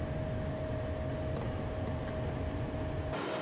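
Steady cockpit noise of a Phenom 100 light jet in flight: the rush of airflow and engines with a thin steady whine. A little over three seconds in, the deep rumble drops away suddenly.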